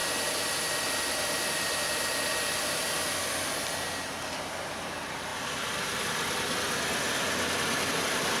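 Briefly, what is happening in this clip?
Ford Taurus V6 idling steadily just after an oil change.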